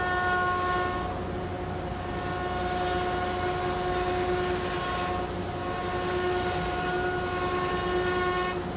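Oliver long-bed jointer running with a steady whine as a heavy pecan slab is fed edge-down across its cutterhead. The whine's upper tones fade and return twice as the cut goes on.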